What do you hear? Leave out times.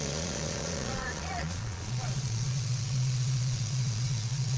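1966 Ford Mustang's engine and exhaust heard from inside the cabin while driving.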